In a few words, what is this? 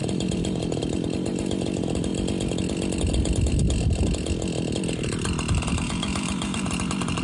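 brushcutter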